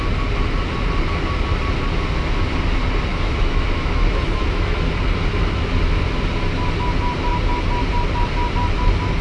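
Steady rush of airflow in a sailplane cockpit, with the audio variometer beeping in quick short tones whose pitch eases slightly lower over the seconds. An intermittent vario tone like this signals the glider is climbing in lift.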